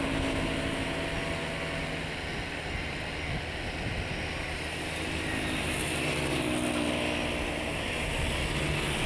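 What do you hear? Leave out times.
Diesel farm tractor engine running under load as its front loader bucket works into a pile of bricks and earth.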